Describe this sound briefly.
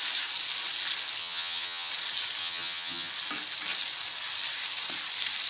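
Onion, tomato and dal mixture sizzling steadily in oil in a kadai while a metal spoon stirs it, with a few light scrapes of the spoon against the pan.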